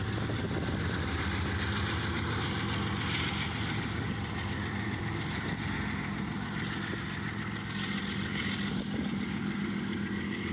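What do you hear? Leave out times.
A double-stack container train rolling past: a steady diesel locomotive engine drone over continuous wheel-and-rail noise.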